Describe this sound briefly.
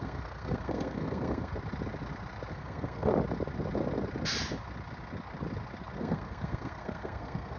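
Volvo dump truck's diesel engine running steadily.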